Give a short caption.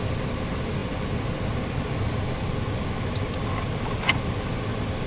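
Steady engine and road noise heard inside a slow-moving car's cabin.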